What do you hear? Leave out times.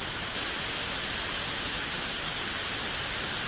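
Steady, even static hiss with no other sound in it, unchanging throughout.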